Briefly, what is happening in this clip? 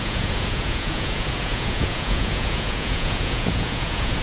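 Loud, steady rushing of a waterfall, with uneven low rumbling underneath.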